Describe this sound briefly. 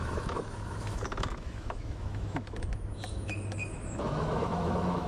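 Solar E-Clipse electric motorbike on the move: a motor whine that slowly falls and rises in pitch with speed, over steady road and wind noise.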